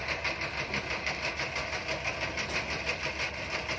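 Boat engine idling with a steady, evenly pulsing clatter.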